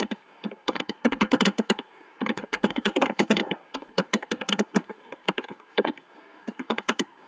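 Typing on a computer keyboard: quick runs of key clicks with short pauses between them, stopping near the end.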